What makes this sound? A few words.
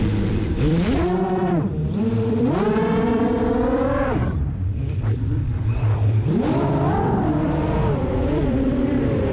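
quadcopter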